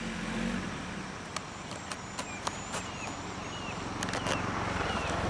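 Vehicle engine running steadily at idle, with short repeated bird chirps and a few sharp clicks in the middle.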